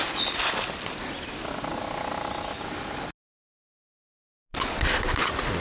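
Small songbirds singing quick, high notes over quiet forest ambience, with a few light rustles. About three seconds in, the sound cuts to dead silence at an edit for over a second, then comes back with clicks and rustling from handling.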